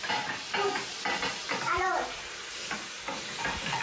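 Water running from a bidet tap into the porcelain bowl as a steady hiss, with a few short knocks as wooden sticks bump about in the bowl. A child's voice says "hello" about halfway through.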